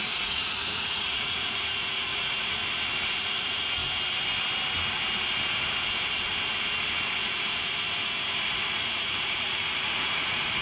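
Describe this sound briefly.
Electric dirt bike ridden along a paved street: a steady high-pitched motor whine over a constant rush of wind and tyre noise.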